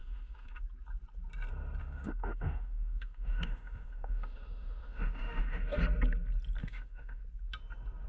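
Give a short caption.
Underwater sound heard by a diver's camera: a constant low rumble with a faint steady whine, broken by bursts of a scuba diver's exhaled breath bubbling out.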